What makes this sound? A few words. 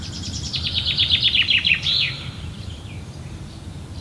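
songbird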